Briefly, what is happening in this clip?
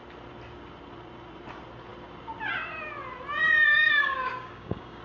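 Cat yowling at another cat in a standoff.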